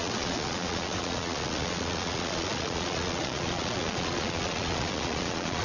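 Waterfall pouring over boulders close by: a steady, loud rush of water.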